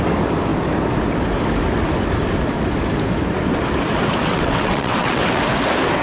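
Sea surf washing steadily over the boulders of a rock jetty, with wind buffeting the microphone.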